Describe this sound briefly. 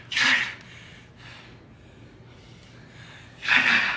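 Knocks and thuds, door-like.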